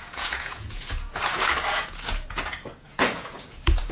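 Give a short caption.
Trading-card hobby box and foil card packs being torn open by hand.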